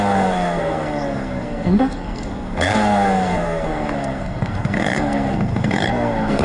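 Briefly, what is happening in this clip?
Motorcycle engine revved again and again: its pitch jumps up with each twist of the throttle and slides back down, with sharp cracks in between.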